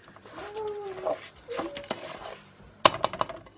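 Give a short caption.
Wooden spoon scraping and knocking against a stainless steel bowl as a rice and onion filling is stirred and sautéed over a gas flame, with light sizzling. The strokes come irregularly.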